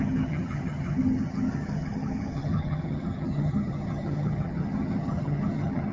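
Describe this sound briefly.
Diesel locomotive engine running steadily with a low hum as it approaches, hauling a passenger train.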